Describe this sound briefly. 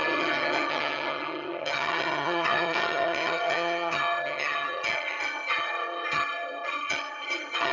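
Two large bronze church bells swung full-circle on wooden yokes by hand, ringing in alternation. Heard up close in the belfry as a loud, continuous clangour of strikes with long, overlapping ringing tones.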